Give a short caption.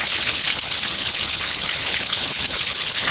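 Steady rain: a dense, even hiss of falling water that holds level throughout.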